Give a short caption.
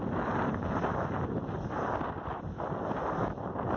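Wind buffeting the microphone of a motorboat under way, a steady rushing noise that flutters up and down, with the boat's running noise on the water beneath it.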